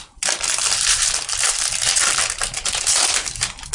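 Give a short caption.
Foil wrapper of a 2024 Topps Series 1 baseball card pack crinkling and tearing as it is opened. A few light rustles come first.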